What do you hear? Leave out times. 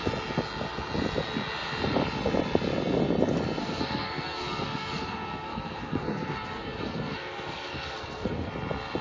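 Paramotor engine and propeller running steadily in flight as the paramotor flies away overhead.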